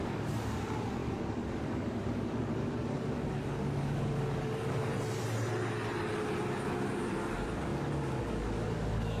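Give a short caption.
Steady road and engine noise heard from a moving vehicle, with the drone of heavy diesel trucks climbing the hill.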